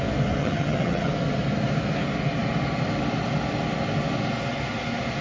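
Beckett commercial gas burner's blower running steadily, a constant whir with a few steady hum tones.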